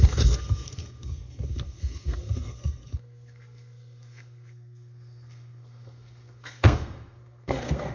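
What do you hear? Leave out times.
Objects being handled.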